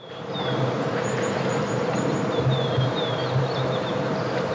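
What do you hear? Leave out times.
Outdoor ambience: a steady hiss of open-air background noise fading in after a brief silence, with a bird giving several runs of short, high chirps.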